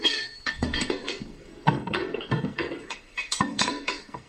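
Irregular metallic clinks and knocks of a steel hand tool working on a tractor's front-axle hub parts, some strikes ringing briefly.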